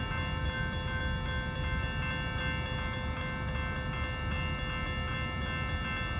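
A train, heard but not seen: a steady chord of several high tones held without a break over a low rumble.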